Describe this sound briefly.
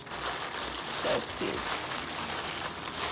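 Tissue paper rustling and crinkling as hands dig through it.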